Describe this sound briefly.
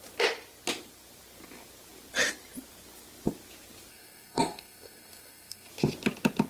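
White glue squeezed from a plastic squeeze bottle into a cup: scattered sharp pops and clicks from the bottle and nozzle.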